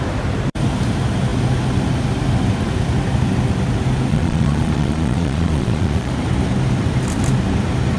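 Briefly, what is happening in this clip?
Steady outdoor background noise with a low hum.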